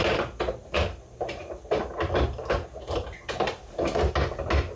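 Irregular plastic clicks and taps as a detachable piece is fitted onto a Silhouette Cameo 4 vinyl cutting machine, its clasp clicking in before the piece slides into place.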